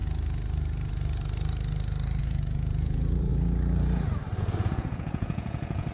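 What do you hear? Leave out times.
Husky mini snowmobile's engine running.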